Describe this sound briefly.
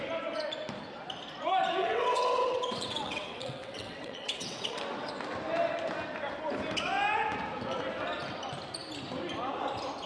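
Live basketball game sound.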